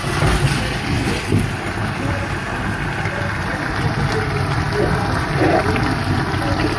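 Steady hiss of pots cooking on a stovetop, with a few light clicks of a spoon and a fork against the steel pots.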